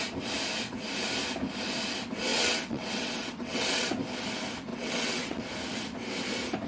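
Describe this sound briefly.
Air pump inflating a thin-vinyl inflatable dragon toy.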